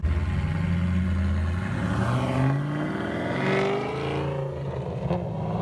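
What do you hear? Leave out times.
Cammed Chevrolet Camaro SS V8 with a straight-pipe exhaust, heard from a car following it.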